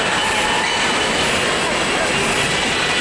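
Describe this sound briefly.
Steady background hubbub with faint, indistinct voices in a large indoor space.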